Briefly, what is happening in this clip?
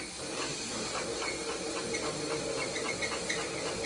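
Industrial sewing machine stitching a boot upper.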